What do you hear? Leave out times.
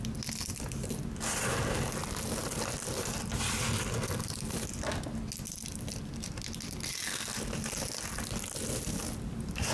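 Dry, hard soap curls and shavings crushed and crumbled in the hands: crisp crackling crunches in irregular bursts, with short pauses between handfuls.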